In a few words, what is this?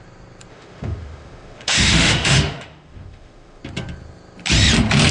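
drill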